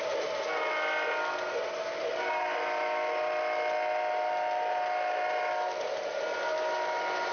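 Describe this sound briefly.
O-gauge model freight train rolling on three-rail track with a steady running rumble.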